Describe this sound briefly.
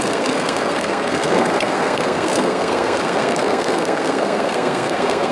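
Steady rushing wash of wind and choppy sea water around a motor yacht running through the waves and throwing a wake, with no clear engine tone.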